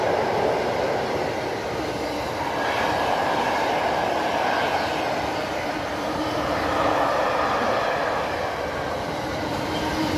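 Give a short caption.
A freight train approaches and passes close by at speed.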